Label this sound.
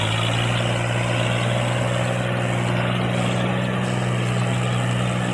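water pump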